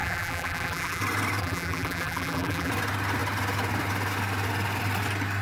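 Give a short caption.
Electric wood lathe starting abruptly and running with a steady hum.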